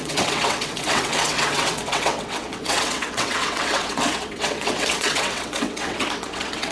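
Plastic bait packages of soft-plastic lures being shoved and rustled into the top tray of a plastic tackle box: a steady run of small crinkles, clicks and taps of packaging against the hard plastic tray.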